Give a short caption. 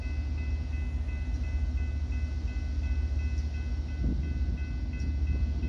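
BNSF coal train approaching behind a GE ES44AC diesel-electric locomotive, its low engine rumble slowly growing louder as it nears. A steady high whine runs over the rumble.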